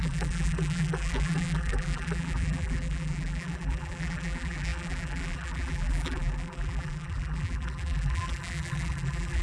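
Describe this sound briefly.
Scattered light metallic clicks and clinks from hands handling parts at a car alternator and its belt pulley, over a steady low rumble.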